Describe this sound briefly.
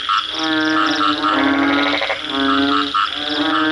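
Frogs croaking.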